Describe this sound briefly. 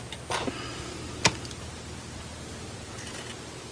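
Scissors snipping around a circle of linen fabric: faint, irregular cutting clicks.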